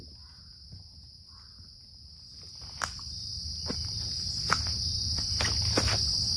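Steady high-pitched insect chorus, typical of crickets in late-summer woods. From about halfway, footsteps crunch along the trail at a walking pace and a low rumble rises underneath.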